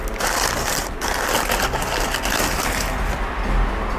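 Packing paper rustling and crinkling as a plant is unwrapped and lifted out of a cardboard box, busiest for about the first three seconds and then quieter.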